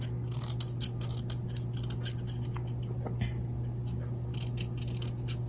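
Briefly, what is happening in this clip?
Steel knife blade scraping dried glue out of the bore of a tungsten fidget spinner: faint, irregular scratching and ticking. Under it runs a steady low hum from an aquarium.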